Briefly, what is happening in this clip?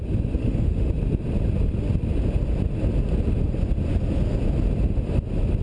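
A vehicle driving steadily along a road, heard from a camera mounted on it: even, low engine and road noise mixed with wind rumble on the microphone.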